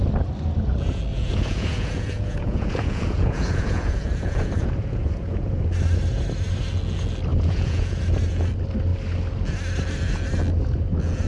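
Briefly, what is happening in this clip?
Wind buffeting the microphone and seawater splashing and hissing against a jet ski's hull in irregular surges, over a low steady hum from the jet ski's engine.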